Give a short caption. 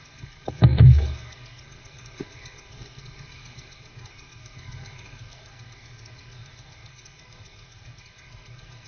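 Dull, irregular thumps and knocks inside a wooden owl nest box as a barn owl tears at and eats a mouse: about seven bumps.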